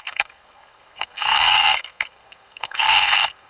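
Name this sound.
sewing machine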